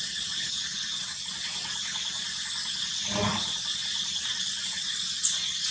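Steady high-pitched insect chorus. A short low sound comes just past the middle, and three quick sharp high chirps come near the end.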